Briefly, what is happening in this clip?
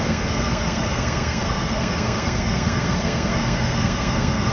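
Ferry engine-room machinery running.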